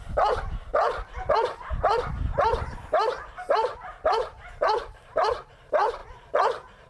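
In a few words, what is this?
dog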